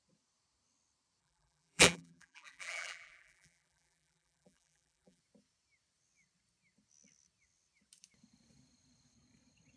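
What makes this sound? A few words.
hog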